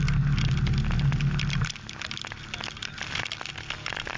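Rain and spray spattering on the camera housing aboard a sailboat heeling in rough, wet weather, heard as many sharp crackling ticks. Under them is a low wind rumble that cuts off about one and a half seconds in.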